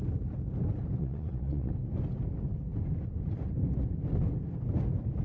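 Car driving along an unpaved dirt road, heard from inside the cabin: a steady low rumble of tyres on the dirt and the engine running.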